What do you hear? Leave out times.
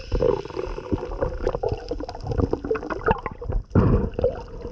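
Sea water gurgling and sloshing around a camera in the water, with scattered small clicks and knocks.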